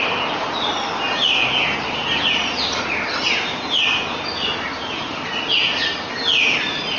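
Birds calling: a short, falling note repeated roughly once a second, over a steady background hiss.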